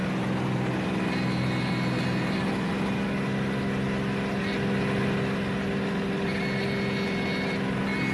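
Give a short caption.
Light aircraft's piston engine and propeller running steadily, a loud drone heard from inside the cockpit.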